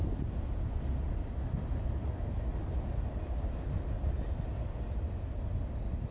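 Union Pacific double-stack container train passing at speed: a steady rumble of steel wheels rolling on the rails under the loaded well cars.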